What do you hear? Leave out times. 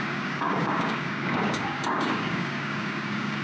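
Hitachi tracked excavator's diesel engine running steadily while its bucket bears down on a steel shipping container, the container's sheet-steel roof buckling with irregular metallic bangs and crunches.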